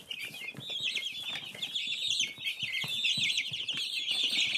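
A dense chorus of many small birds chirping, their short high calls overlapping without a break.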